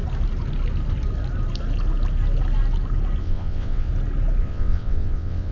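Steady rushing of running water, continuous and even throughout.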